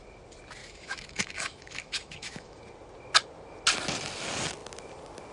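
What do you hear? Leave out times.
Small scuffs and clicks.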